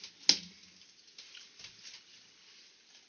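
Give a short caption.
Small clicks and rattles of a glass hot sauce bottle, its cap and a wooden spoon being handled.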